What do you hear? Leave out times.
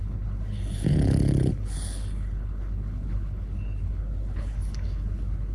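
French bulldog snoring while dozing.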